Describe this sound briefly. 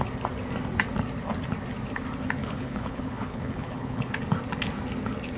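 Pomeranian licking food off a metal spoon.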